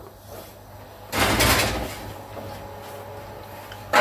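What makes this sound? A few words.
bowl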